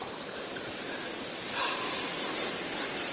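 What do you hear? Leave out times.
Steady wash of surf, an even hiss with no distinct wave breaks standing out.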